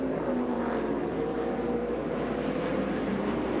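NASCAR Cup car's V8 engine, its pitch falling steadily as the driver lifts off the throttle and brakes into a corner, the revs dropping from about 8,500 to 5,100 rpm.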